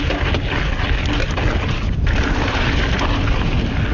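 Wind rumbling on the camera microphone as a hardtail mountain bike is ridden fast down a dirt trail, with tyre noise and quick rattling clicks from the bike over the rough ground.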